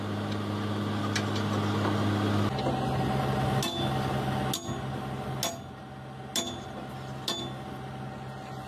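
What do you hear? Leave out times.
Excavator engine running steadily while the crawler track turns slowly.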